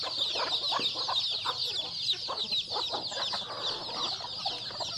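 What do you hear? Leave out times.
Many young chicks peeping steadily, their high calls overlapping into a continuous chorus.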